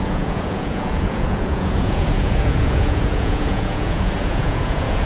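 Wind buffeting the camera microphone, a steady low rumble, over the wash of choppy sea water.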